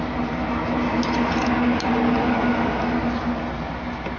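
A steady low hum, then near the end two sharp metallic clicks as a steel workpiece is handled in a milling-machine vise.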